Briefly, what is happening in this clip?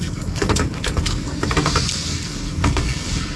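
Fishing boat's engine running with a steady low rumble, with scattered clicks and knocks of plates and handling over it.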